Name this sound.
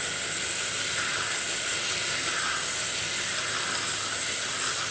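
belt grinder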